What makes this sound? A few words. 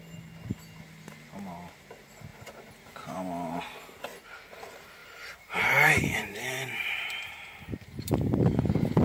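ratchet wrench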